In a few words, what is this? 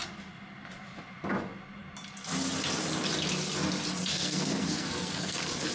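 water tap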